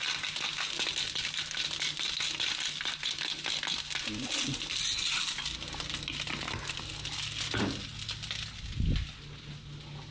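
Himalayan salt grinder being twisted: a fast run of gritty crunching clicks for about the first six seconds. Then come a few separate knocks and a dull thump about nine seconds in.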